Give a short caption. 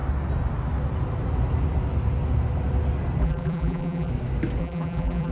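Open-air ambience of a busy fuel station: a steady low rumble of idling and slowly moving cars and trucks.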